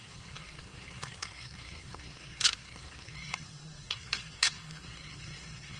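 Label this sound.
rattling antlers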